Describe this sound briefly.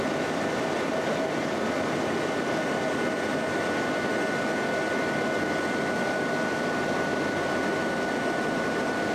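Strecker paper sheeter running: a steady, loud mechanical noise with a constant high whine.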